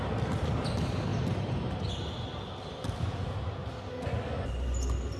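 Basketball game on a sports hall court: the ball bouncing on the wooden floor amid players' running footsteps, with a couple of brief high sneaker squeaks, in the echo of the large hall.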